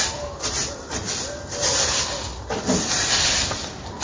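Leaves and grit being swept across paving with a long-handled yard tool: a run of about five scraping, hissing strokes, roughly one a second.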